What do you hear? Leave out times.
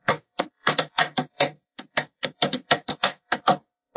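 Small magnetic balls clicking as strips and clusters of them snap onto each other: single sharp clicks, with several stretches of dense rapid rattling clicks.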